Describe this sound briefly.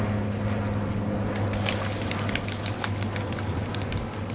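Water lapping and dripping around kayaks near the jetty pilings.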